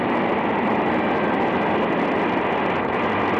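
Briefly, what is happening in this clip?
Steam hissing steadily from boiler pipes and fittings, a constant rush that does not let up.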